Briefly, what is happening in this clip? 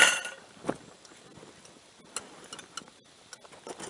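Military camping gear being handled and rummaged through.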